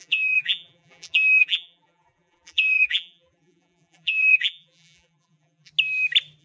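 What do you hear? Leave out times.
Caged prenjak calling energetically.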